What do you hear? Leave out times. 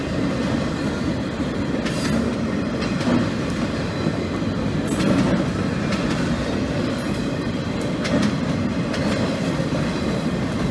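Empty freight flat cars rolling past close by: a steady rumble of steel wheels on rail, with clicks as the wheels cross rail joints and a couple of brief high wheel squeals.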